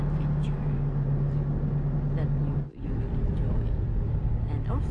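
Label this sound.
snowmobile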